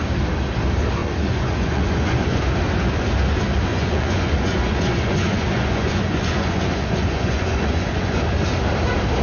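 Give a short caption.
Covered hopper freight cars rolling steadily past on the track, shoved by a locomotive out of sight at the far end: a continuous rumble with wheels clicking over the rail joints, the clicks more frequent in the later part.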